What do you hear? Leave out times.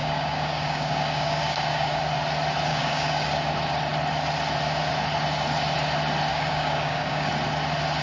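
Small MASTER DSM55 rice combine harvester running steadily while it cuts and threshes rice, a constant engine and machinery hum with a few held tones.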